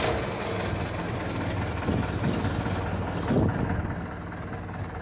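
A tank's Deutz four-cylinder 70 hp engine catches on starting, with a loud burst in the first half-second, then settles into running steadily.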